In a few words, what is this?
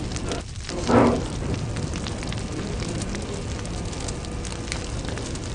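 fire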